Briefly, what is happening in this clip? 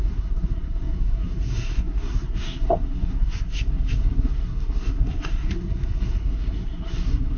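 Steady low hum of the 2021 Ford Bronco idling with the heat on, heard inside the cabin. Short soft swishes come and go over it as the touchscreen is rubbed clean with an alcohol swab.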